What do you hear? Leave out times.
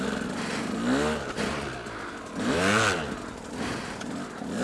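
Dirt bike engine revving up and down in repeated surges as the bike is ridden through tall dry grass, with grass scraping against the bike.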